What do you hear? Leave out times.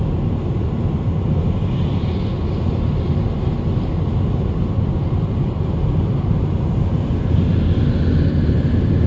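Steady road noise inside a car cruising at motorway speed: a constant low rumble of tyres, engine and wind heard from the cabin.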